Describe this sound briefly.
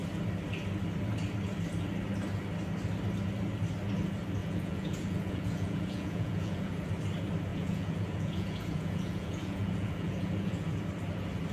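Water being heated in a large glass round-bottom flask on a heating mantle: faint simmering ticks and hiss over a steady low hum.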